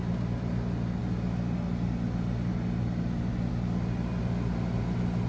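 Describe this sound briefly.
Steady low drone of a car's engine and road noise while driving, heard from inside the cabin.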